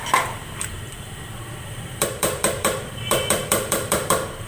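Metal ladle clinking against the side of a cooking pot while stirring a thick curry. There are a couple of single clinks, then a quick run of about ten clinks in two seconds, about five a second.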